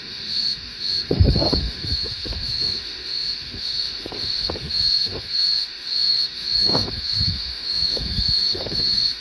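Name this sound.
insects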